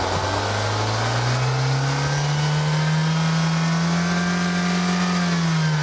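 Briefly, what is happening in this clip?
Car engine revved by hand at the throttle from idle.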